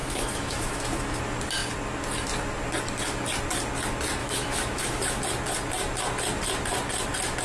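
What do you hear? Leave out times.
A utensil beating banana batter in a bowl, clicking against the bowl.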